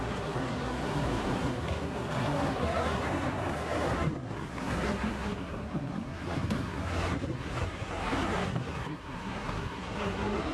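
Wind buffeting the microphone in uneven gusts, over a steady low engine rumble.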